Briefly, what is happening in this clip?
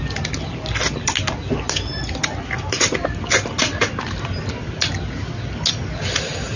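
Cooked crab shell being cracked and picked apart by hand: irregular sharp clicks and crackles throughout.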